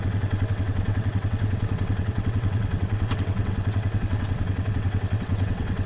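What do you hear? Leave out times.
ATV engine idling steadily close by, with a fast, even pulsing.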